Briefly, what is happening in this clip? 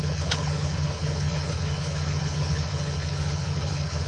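A steady low engine hum, like a vehicle idling, unchanging throughout, with a few faint clicks. The key is turned to start and no starter cranking is heard.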